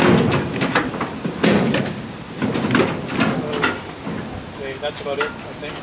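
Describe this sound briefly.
Stripped Triumph GT6 body shell on a wheeled dolly being shifted along a ribbed metal trailer deck.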